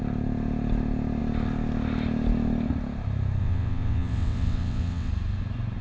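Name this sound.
scooter engine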